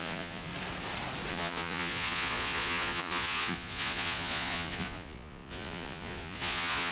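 Plastic sheeting crinkling and rustling as it is crammed by hand into a wooden pallet frame, in waves that swell and ease, loudest near the end.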